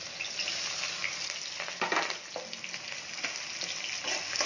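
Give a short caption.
Chopped onions and curry leaves sizzling and crackling in hot oil with mustard seeds and urad dal in a steel kadai, a tempering being fried.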